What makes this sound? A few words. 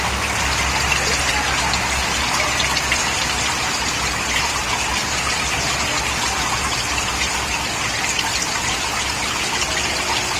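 kitten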